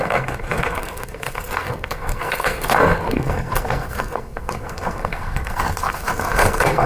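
Clear plastic blister packaging crinkling and crackling as it is handled and pulled away from its cardboard backing card, with sharper crackles about two and a half seconds in and again near the end.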